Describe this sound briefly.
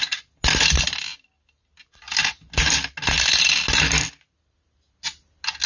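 Gumball machine's metal crank turned by hand over and over, each turn a cluster of ratcheting clicks with gumballs clattering down the chute.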